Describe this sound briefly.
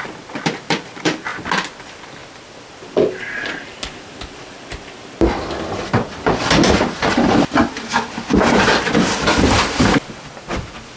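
Boxes and a wooden case being rummaged through and handled. Scattered light clicks come first.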